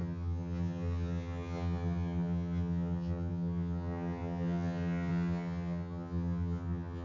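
A vehicle engine idling steadily, a low even hum, with a few faint light clicks.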